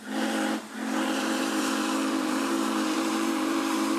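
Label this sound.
steam whistle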